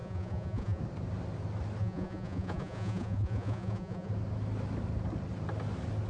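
Outboard motor running at a steady speed as a small boat moves across choppy water. The motor's hum sits under water rushing along the hull and wind on the microphone.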